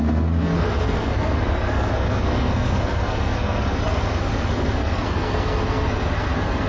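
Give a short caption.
Diesel engines of heavy trucks running as they pull away, with several horn blasts sounding at intervals.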